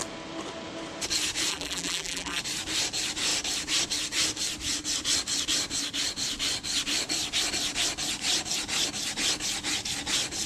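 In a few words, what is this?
welder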